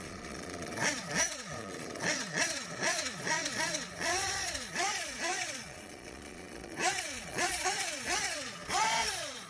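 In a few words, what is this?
nitro RC engine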